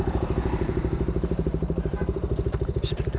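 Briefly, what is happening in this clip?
KTM Duke 200's single-cylinder four-stroke engine idling steadily with an even, rapid pulse.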